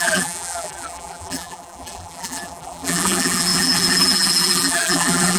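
Cordless drill grinding a hole into an upturned stone bird bath bowl. It runs in two bursts, briefly at the start and again from about two and a half seconds in, with a short dip near the end. The battery is running out of power and the hole is barely getting bigger.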